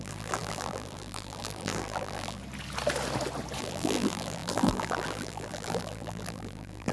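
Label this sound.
swimming splashes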